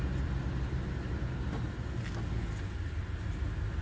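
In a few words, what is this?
engine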